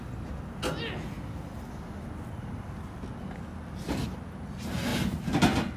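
Lengths of pipe knocking and scraping against each other and the cardboard box as they are handled, in several separate clatters, the longest near the end. A steady low hum runs underneath.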